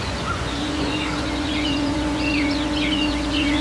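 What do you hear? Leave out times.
Several birds chirping and singing over a faint outdoor hiss.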